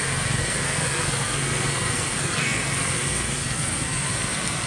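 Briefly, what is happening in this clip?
Outdoor ambience: a steady high insect drone over a low engine hum, with three short falling chirps spread through it.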